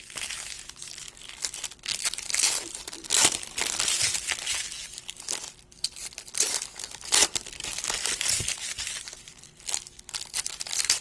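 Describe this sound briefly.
Foil trading-card pack wrappers crinkling and tearing as packs are ripped open by hand, in irregular bursts of crackle.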